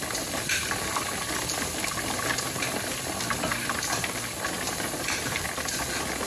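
Pressure canner on a glass-top stove with its contents boiling under pressure: a faint, steady bubbling with a few scattered small ticks.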